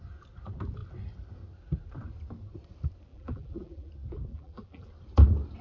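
Hollow knocks and bumps as a large blue plastic drum is handled and shifted against a boat's bow deck, with one heavy thump about five seconds in.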